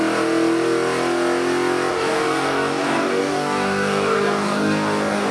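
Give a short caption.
Stroked 376 cu in GM Gen 4 LS V8 on an engine dynamometer, idling.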